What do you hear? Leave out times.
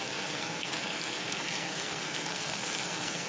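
Water at a full boil in a stainless steel cooking pot on a stovetop: a steady, faint bubbling hiss.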